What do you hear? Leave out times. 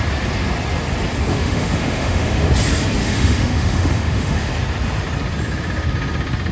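A train passing close by, its wheels rumbling on the rails.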